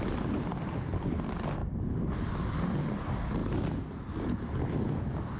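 Skate wheels rolling through a skatepark bowl: a loud, continuous rumble, with wind buffeting the microphone as the skater moves.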